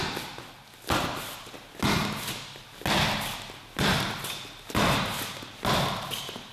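Gloved straight punches smacking into curved focus mitts, eight hits at an even pace of about one a second, each with a short echo.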